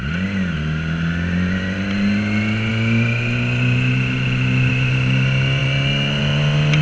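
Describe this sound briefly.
Yamaha YZF-R6 inline-four engine with an Akrapovic exhaust, under way.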